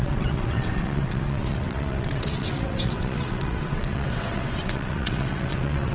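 Mother cat licking and grooming her two-week-old kittens: a scatter of short wet clicks and smacks from her tongue, over a steady low background hum.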